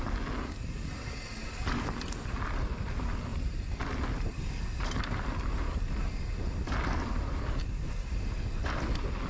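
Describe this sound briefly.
Mountain bike ridden down a dirt trail: wind buffeting the microphone with a constant low rumble, tyre noise on dirt, and frequent clattering knocks from the bike over bumps.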